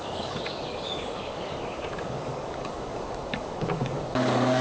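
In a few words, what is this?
power tool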